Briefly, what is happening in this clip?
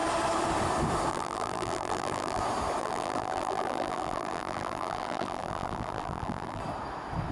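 Great Western Railway Hitachi Intercity Express Train running past on the rails.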